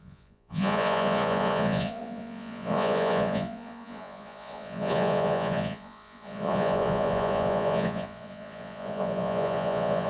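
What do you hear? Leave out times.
Handheld immersion blender running in a tall cup of vinegar-and-sesame-oil dressing, emulsifying it with added yellow mustard.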